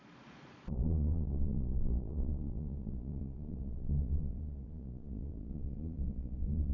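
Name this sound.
boom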